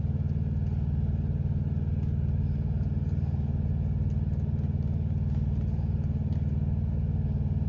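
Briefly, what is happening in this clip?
Steady low drone of a truck's diesel engine idling, heard from inside the cab, with a few faint clinks of dishes and utensils.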